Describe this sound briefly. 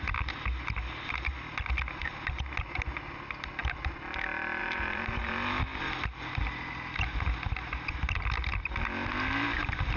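ATV engine being ridden, revving up in short rising surges again and again, over a constant low rumble.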